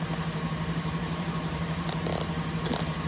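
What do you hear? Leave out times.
A few faint plastic clicks and rustles as the nozzle cap of a Brother BTD60BK ink bottle is handled, over a steady low hum.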